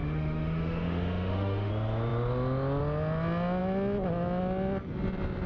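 Motorcycle engine accelerating hard, its pitch rising steadily for about four and a half seconds, then a quick gear change and the throttle eased off to a steady cruise.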